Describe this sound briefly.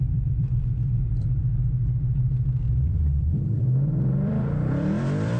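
Car engine running loud.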